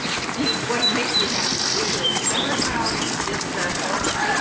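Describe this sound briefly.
Hoofbeats of a ridden horse moving over a sand arena, a steady run of soft clip-clops.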